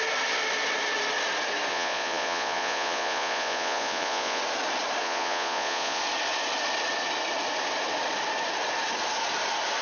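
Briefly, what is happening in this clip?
A freight train hauled by an ET22 electric locomotive passing close by, with a long rake of open coal wagons rolling past on steel wheels.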